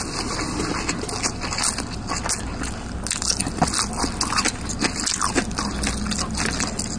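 A person chewing a mouthful of food close to the microphone, with irregular crisp crunches and clicks that come more often in the second half.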